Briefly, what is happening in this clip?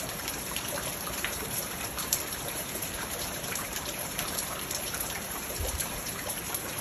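Steady rain falling on a garden pond and wet stones: a dense, even patter of drops splashing on water and hard surfaces.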